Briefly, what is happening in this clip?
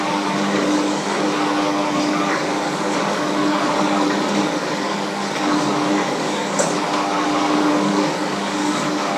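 Electric hand mixer running in a bowl, a steady motor hum whose pitch shifts slightly up and down as the beaters work.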